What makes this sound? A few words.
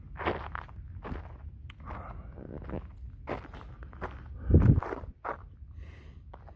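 footsteps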